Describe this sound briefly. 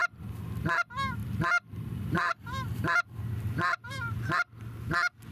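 Hand-blown Canada goose call working an incoming goose.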